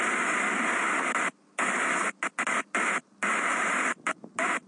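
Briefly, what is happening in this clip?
Loud steady rushing noise of an airliner cabin that cuts out abruptly to silence many times, like a signal dropping in and out.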